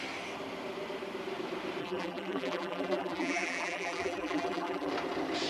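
Czech class 810 diesel railcar at a station platform, its engine running with a steady hum that slowly grows louder. A brief hiss comes about three seconds in.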